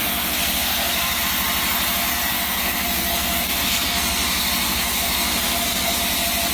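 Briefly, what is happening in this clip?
Large vertical band saw running steadily as a hard wangkal wood beam is fed through it and sawn into planks.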